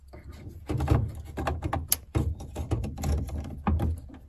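Plastic wiring connector and harness being handled and plugged in inside a minivan's power sliding door: a run of irregular clicks, knocks and rattles, with one sharp click about two seconds in.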